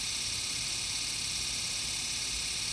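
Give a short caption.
Treadmill DC motor running steadily on its control board after a restart: a steady hiss with a faint hum through it.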